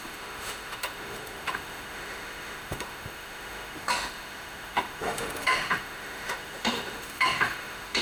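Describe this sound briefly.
Scattered metal clicks and clinks of hand tools, a socket and ratchet being handled and fitted.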